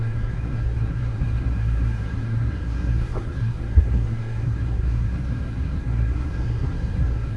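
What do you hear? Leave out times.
An opened hard drive running with its platter spinning: a steady low hum with a faint steady whine, and an occasional click, as the read head keeps retrying and gets stuck on fingerprint smudges on the platter, unable to read anything.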